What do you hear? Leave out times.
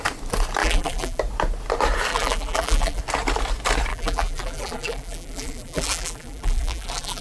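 Cellophane shrink-wrap on Topps Gold Label baseball card boxes crinkling and tearing as it is pulled off, with card packs rustling and tapping as they are handled and stacked. Irregular crackles throughout, with a few louder crinkles now and then.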